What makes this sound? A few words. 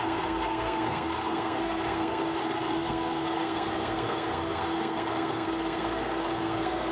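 blender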